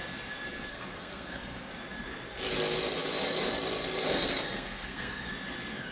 Soundscapes > Urban
Street ambience with a jackhammer from a construction site across the street. Urban outdoor work noise, steady and loud. Recorded from inside an apartment with an open window, facing a construction site across the street. No traffic or voices audible. Recorded from my place with a smartphone microphone (Samsung Galaxy S22).